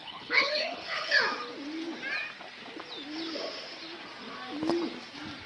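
Bugti pigeons cooing: a series of low coos that rise and fall, with a cluster of higher calls about half a second in.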